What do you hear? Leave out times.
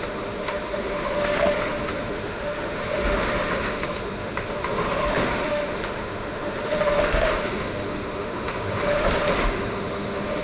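Electric hand mixer running steadily as it works a thick dough in a stainless steel bowl.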